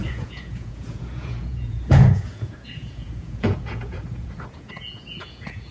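A dull thump about one and a half seconds in, then a fainter knock about a second and a half later, against near-quiet room tone.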